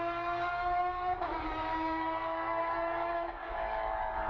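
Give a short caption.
Rally car engine at full throttle, accelerating hard through the gears.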